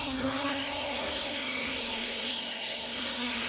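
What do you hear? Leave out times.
A pack of 50 cc two-stroke racing motorcycles screaming at high revs as they pull away.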